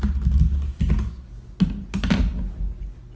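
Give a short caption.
Typing on a computer keyboard: an irregular run of keystrokes.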